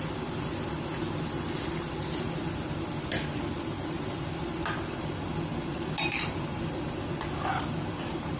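Spiced pumpkin gravy cooking in an open pressure cooker, a steady sizzling hiss. A steel ladle clinks against the pot about half a dozen times in the second half.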